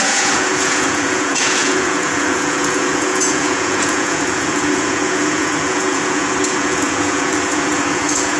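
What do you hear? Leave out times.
Forge air blower running steadily with a hum under the coal fire.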